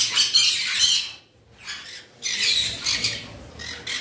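Suncheek green-cheeked conures squawking in rapid runs of harsh, high calls, breaking off for about a second partway through before starting again.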